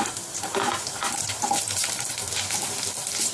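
Cauliflower florets dropping into a non-stick kadhai of hot oil: irregular light taps and clicks as the pieces land and are pushed about with a spatula, over a faint sizzle of the oil.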